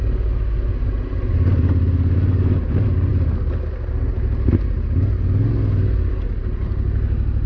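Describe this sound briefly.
Adventure motorcycle's engine running at low revs.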